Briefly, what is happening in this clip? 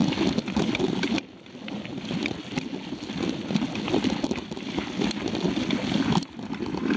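Mountain bike rolling fast along a dirt road, heard from a camera mounted on the bike: a steady rumble of wind rush and tyre noise with rattling jolts from bumps, easing briefly a few times.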